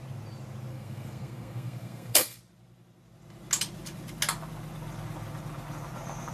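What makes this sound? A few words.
air rifle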